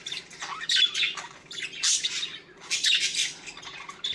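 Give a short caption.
Budgerigar chattering: a continuous run of short, sharp chirps and squawks, some much louder than others.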